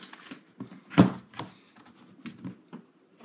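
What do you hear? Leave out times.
Plastic clicks and snaps of a Dell G15 laptop's bottom cover being pried loose from its clips and handled against the desk. Scattered sharp clicks.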